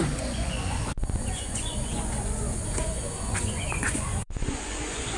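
Outdoor rural ambience: a steady high-pitched insect drone with scattered short bird chirps. The sound cuts out abruptly twice and comes back louder each time, then slowly settles.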